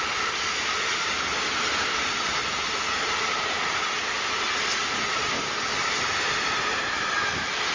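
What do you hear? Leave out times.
Freight wagons of a grain train rolling past at speed: a steady rumble and clatter of steel wheels on the rails.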